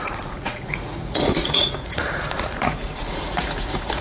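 Small hand scraper scratching dried mud out of an RC buggy's sway bar link: irregular scrapes and light clicks, the loudest about one and a half seconds in.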